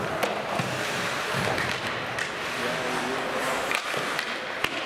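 Ice hockey skates scraping and carving on the ice during play. Sharp clacks of sticks on the puck come about four times.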